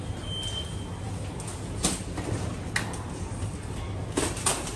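A metro train's sliding doors opening with a knock and a short high beep, over the steady hum of the stopped train. A few sharp clacks follow as a passenger wheels a luggage trolley out over the door threshold.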